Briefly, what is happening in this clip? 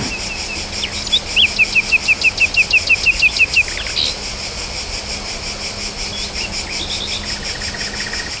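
Dusk countryside ambience: a steady, pulsing chirring of crickets.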